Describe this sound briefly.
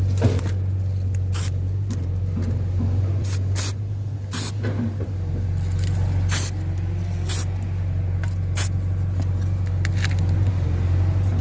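Aerosol spray-paint can hissing in about a dozen short bursts, over a steady low hum.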